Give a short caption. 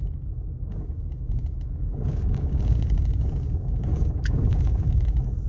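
A car driving on a gravel road.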